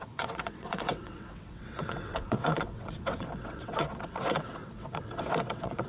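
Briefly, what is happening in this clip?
Irregular small clicks and light metallic jangling of hand tools and bolts being handled while a trim-panel bolt is lined up and threaded by hand.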